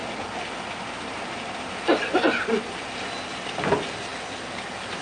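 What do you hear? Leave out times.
Food sizzling steadily in a frying pan on a gas burner, with about ten scattered clinks and knocks of a spatula and other kitchen utensils against the pan and dishes.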